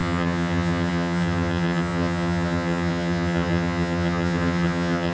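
Telescopic handler's engine running steadily.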